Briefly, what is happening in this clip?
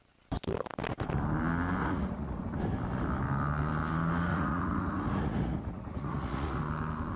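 Motorcycle engine running under way, with road and wind noise.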